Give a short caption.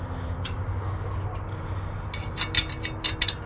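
Small metal clinks and light scraping from steel washers, lock washers and nuts being fitted onto bolts and threaded on by hand, coming in several short clusters of clicks.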